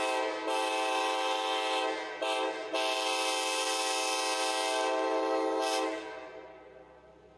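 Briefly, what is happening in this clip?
Nathan AirChime K5LA five-chime locomotive air horn, with a restrictor in its number 5 bell, sounding one long, loud blast of its chord.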